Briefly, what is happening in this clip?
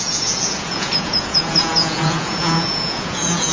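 Forest ambience fading in: insects chirping in rapid high trains of pulses.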